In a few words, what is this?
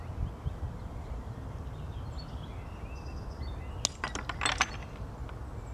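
clay pigeon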